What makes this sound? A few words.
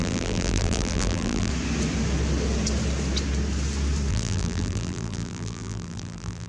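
vehicle engine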